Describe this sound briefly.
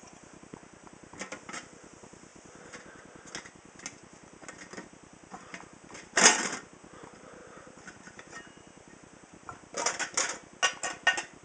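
Aluminium camping cookware (pot, lid, frying pan with folding handle and mug) clinking and knocking as it is handled and nested.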